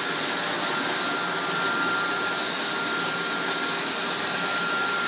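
iRobot Roomba 530 robot vacuum running across a hardwood floor: a steady whir with a thin high whine.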